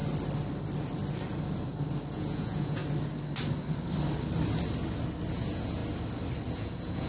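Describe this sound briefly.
Feather wand cat toy shaken and batted, giving high-pitched jingling in quick irregular bursts.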